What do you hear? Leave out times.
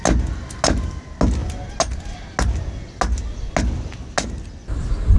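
Hatchet hewing a dried Lapsi (Choerospondias axillaris) wood spoon blank on a wooden chopping block.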